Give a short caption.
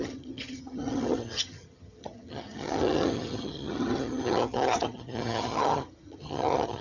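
Pencil lead of a drawing compass scratching across brown kraft paper in uneven strokes as a circle is drawn, with brief pauses and two sharp ticks of the compass being handled.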